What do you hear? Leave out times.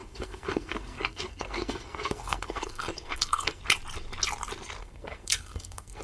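Close-miked eating.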